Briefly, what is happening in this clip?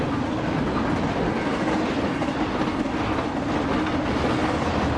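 BNSF intermodal freight train approaching and passing.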